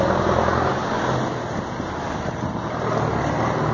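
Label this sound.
traffic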